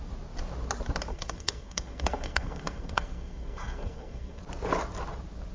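Fingers and nails handling a plastic epilator body: a quick run of light clicks and taps for a couple of seconds, followed by two soft rubbing rustles.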